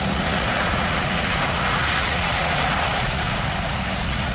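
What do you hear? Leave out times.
Boeing 787-9's twin turbofan engines running up as the airliner lines up and sets off on its takeoff roll.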